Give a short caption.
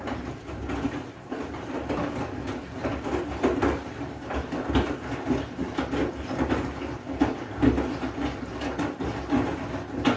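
Front-loading washing machine drum turning a wet load of mixed laundry, with the clothes and water sloshing and flopping in a dense, uneven patter.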